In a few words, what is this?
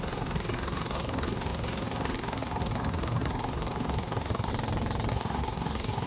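boat engine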